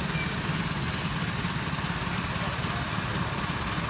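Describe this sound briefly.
Motorised stainless-steel sugar cane juicer running steadily, a constant low hum as cane stalks are fed through its rollers.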